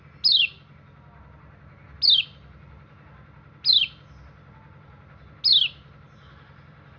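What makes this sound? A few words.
white-eye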